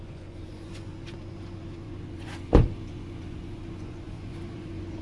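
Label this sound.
car door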